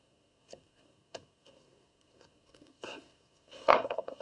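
A few sharp, separate clicks of a hand carving chisel paring small cuts in wood, then a louder rough rubbing and clatter near the end as the phone camera is handled and moved.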